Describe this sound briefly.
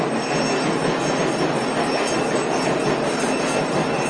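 Loud, steady, dense din of aarti percussion: clanging metal bells and gongs with drumming, running without a break.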